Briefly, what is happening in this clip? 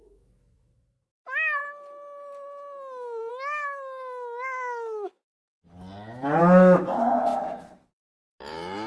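Animal calls one after another.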